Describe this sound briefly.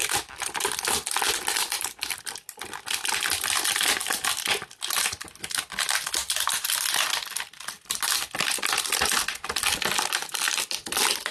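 Thin clear plastic bag crinkling and crackling as hands work an action figure out of it, in irregular handfuls of rustling with a few brief pauses.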